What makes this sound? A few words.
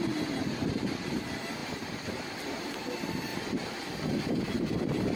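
fan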